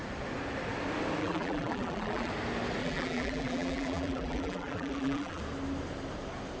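A motor vehicle passing on the road: its engine hum and tyre noise swell over about five seconds and then fade.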